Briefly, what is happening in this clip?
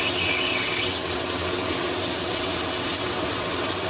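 Mini lathe starting up and running at a steady speed with a constant high motor whine, while a grooving tool cuts a thread undercut in brass bar stock.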